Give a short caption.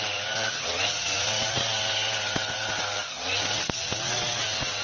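40cc-class two-stroke backpack brush cutter running at high revs while cutting tall grass. The engine pitch keeps dipping and rising as it takes the load of the grass and frees up again, over the hiss of the spinning cutting head.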